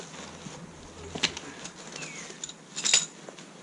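Lightwave Wildtrek 70-litre rucksack being unpacked by hand: nylon fabric rustling as gear is pulled out, with a few sharp clicks, the loudest about three seconds in.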